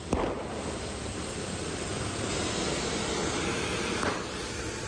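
Anar (ground fountain firework) spraying sparks with a steady, loud hiss. It is broken by a sharp crack about a third of a second in and another about four seconds in.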